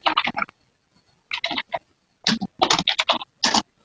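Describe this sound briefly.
Typing on a computer keyboard.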